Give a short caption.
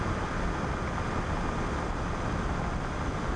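The engine and pusher propeller of a Pegasus flex-wing microlight trike running steadily in level cruise, heard from a wing-mounted camera with wind rushing over the microphone.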